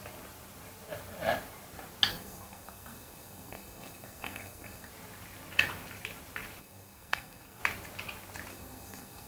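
Dog chewing and licking at scraps of chicken: faint, irregular wet clicks and smacks, with a few sharper ones about two, five and a half and seven and a half seconds in.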